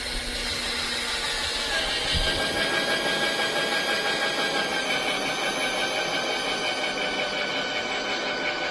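Cordless drill running steadily with a hole-saw bit cutting a sensor hole through a plastic car bumper. The motor's whine drops slightly about two seconds in as the cutter bites.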